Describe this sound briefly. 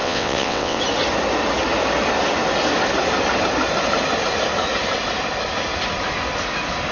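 Long freight train of double-deck car-carrier wagons rolling past: a steady rumble and clatter of wheels on rail.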